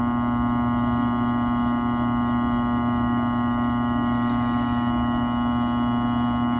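Furnace blower motor humming steadily when powered, without spinning up: the motor is seized ('frozen up'), which is the real fault behind the furnace's pressure switch error.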